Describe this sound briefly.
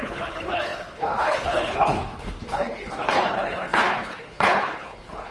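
Men's voices calling out around a boxing ring in a large, echoing hall.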